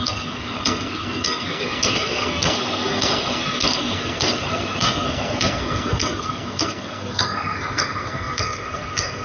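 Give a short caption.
Impact sprinklers watering a grass football pitch, ticking as they turn.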